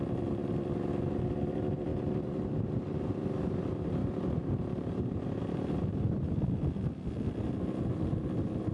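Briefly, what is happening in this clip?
Scooter engine running at a steady cruising speed, under heavy wind rush and buffeting on a helmet-mounted microphone.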